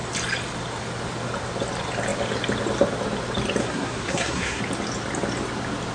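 Liquid poured from a glass mixing bowl through a small metal funnel into a glass spray bottle: a faint trickle with small drips and ticks.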